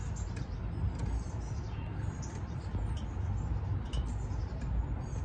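Steady low outdoor rumble with a few faint bird chirps and some light clicks.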